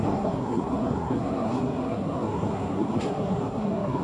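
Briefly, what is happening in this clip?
Steady low background rumble, with a few faint, short high chirps over it.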